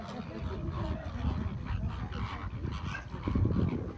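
A large flock of greater flamingos calling: many overlapping short honks and gabbling calls, over a low rumble that swells near the end.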